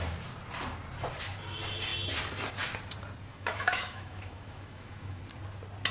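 A metal spoon scraping and clinking against a small stainless-steel bowl while yogurt is scooped out, in a scatter of short clinks, the sharpest about four seconds in and near the end.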